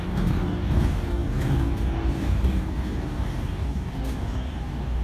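Alexander Dennis Enviro500 MMC double-deck bus under way, heard from inside the lower deck: a steady engine drone with a transmission whine. The whine's pitch sinks slowly and steps down about four seconds in.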